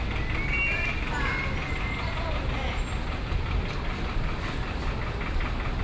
Tonghua St., Da’an Dist., Taipei City - walking in the Street
walking in the Street
Da’an District, Taipei City, Taiwan, 30 July 2015, 17:46